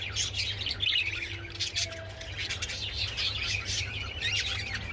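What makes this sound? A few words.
budgerigar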